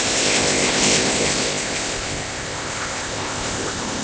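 Sea waves washing against a rock breakwater, a steady rush of surf that swells about a second in and then settles.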